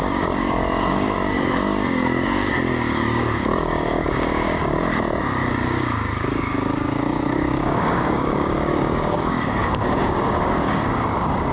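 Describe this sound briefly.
Enduro dirt bike engine being ridden hard.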